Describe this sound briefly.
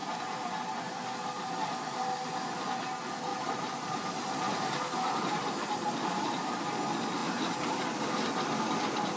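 Steam ploughing engine running on the road, with hissing steam and mechanical rattling, growing louder as it draws close and passes.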